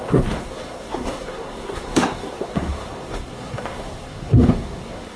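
Footsteps and knocks inside an empty building: a few irregular thumps, the loudest about four and a half seconds in, over faint room hiss.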